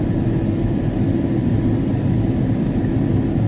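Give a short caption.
Steady cabin roar of an Airbus A330-200 in flight, heard from a window seat over the wing: engine and airflow noise, with a faint steady hum running through it.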